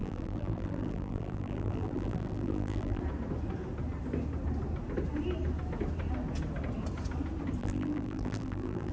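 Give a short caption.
Escalator running with a steady low rumble, under indistinct voices in a large terminal hall.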